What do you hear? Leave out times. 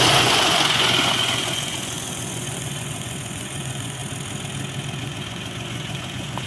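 John Deere 5200 tractor's three-cylinder diesel engine running while the tractor is driven.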